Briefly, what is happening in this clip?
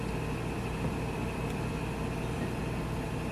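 Steady hum of a wall air conditioner running, one even drone with fixed tones throughout.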